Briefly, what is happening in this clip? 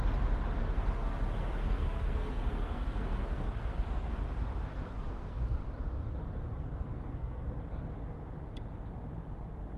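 Street traffic: a steady low rumble of cars on a city street.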